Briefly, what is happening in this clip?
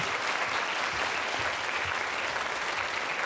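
Theatre audience applauding, starting abruptly and holding steady.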